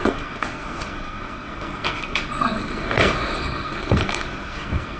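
Handling of a leather safety boot: soft rubbing and a few short knocks as it is turned and moved about, the sharpest knock about three seconds in.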